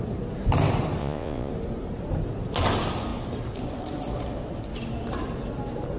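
Badminton rackets striking the shuttlecock during a rally: two sharp hits about two seconds apart, each ringing on in the hall's echo, with another hit right at the end.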